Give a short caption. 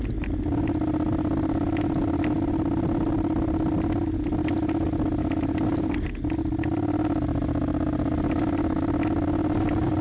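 Honda NC700's parallel-twin engine running steadily as the motorcycle climbs a gravel track.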